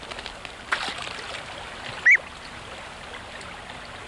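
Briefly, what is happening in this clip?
Wood ducks calling.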